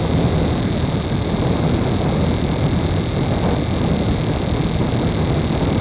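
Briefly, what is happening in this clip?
Motorcycle cruising at steady highway speed: constant wind rush over the microphone with the engine's low drone underneath, unchanging throughout.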